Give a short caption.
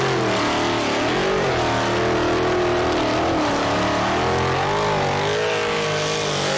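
Formula Offroad car's engine revving hard and unevenly as it climbs a steep dirt slope, its pitch repeatedly rising and falling as the throttle is worked; loud.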